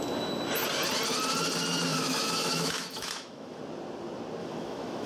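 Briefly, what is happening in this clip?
A cordless drill spins the flywheel of a 1923 Briggs & Stratton PB engine to test for spark. There are two runs of motor whir with a fast even ticking.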